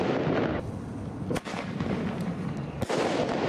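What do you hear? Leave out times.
Lesli Thunder Kong Max category II fireworks bursting in the air.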